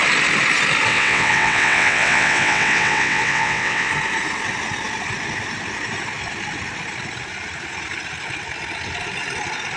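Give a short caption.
Sonalika DI-750 III tractor engine running under load while its rotavator churns through a flooded, muddy field, puddling it for paddy, with a steady hiss of churned water.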